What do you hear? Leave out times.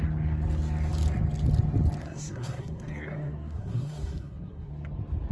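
A motor engine running steadily at one constant pitch, with low rumble underneath.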